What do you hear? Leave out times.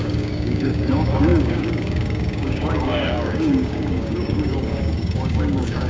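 Background voices of people talking over a steady low rumble.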